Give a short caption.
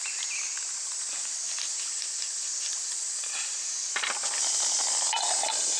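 Insect chorus.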